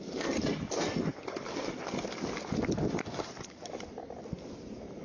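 Quick footsteps and the rustle and knock of gear against a body-worn microphone as an officer runs, in an irregular series of thumps.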